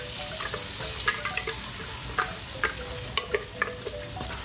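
Blended bean purée sizzling in hot oil in a frying pan, with a steady hiss and scattered sharp pops as the thick beans bubble and spit.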